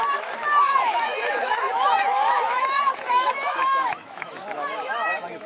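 Many voices cheering and shouting over one another in celebration of a goal. The sound cuts off abruptly about four seconds in, giving way to quieter scattered shouts.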